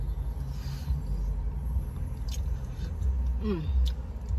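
Eating fried chicken inside a car: faint mouth clicks and chewing over a steady low rumble in the cabin, with a brief falling 'mm' from the eater's voice about three and a half seconds in.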